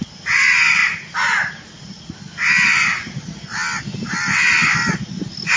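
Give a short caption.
House crows cawing over and over.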